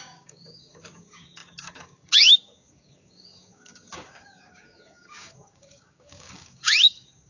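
Female canary giving two loud, quick rising call notes about four and a half seconds apart, with faint chirps between: the female's call to a male canary.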